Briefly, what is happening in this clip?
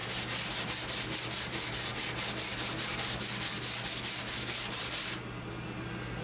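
Hand sanding block with sandpaper rubbed back and forth in quick, even strokes over body filler on a car's steel rear dog leg panel, shaping the filler.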